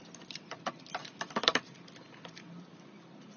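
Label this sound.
keyboard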